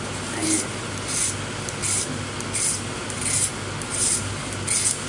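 Vegetable peeler scraping the skin off a carrot in short, regular strokes, about one every three-quarters of a second.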